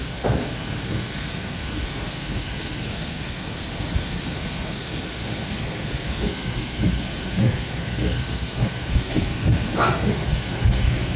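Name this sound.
background noise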